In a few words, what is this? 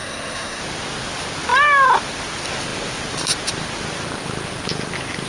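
cat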